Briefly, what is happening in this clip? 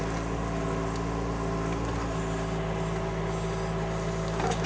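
Kymron XH26 mini excavator's Kubota diesel engine running steadily under working load as the machine pushes dirt with its turret swing.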